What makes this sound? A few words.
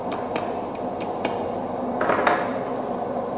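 boring machine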